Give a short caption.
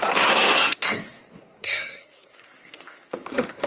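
Kitchen sounds of making an iced coffee.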